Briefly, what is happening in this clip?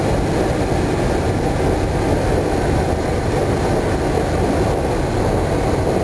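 Bombardier B 82500 AGC multiple unit running at speed, heard from inside its driver's cab: a steady rumble of wheels and running gear on the track.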